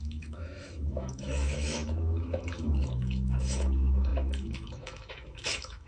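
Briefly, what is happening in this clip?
Close-up food handling at a meal: curry and lentil soup poured from glass bowls onto a plate of rice and mixed in by hand, with wet squelching and the knock of glass dishes.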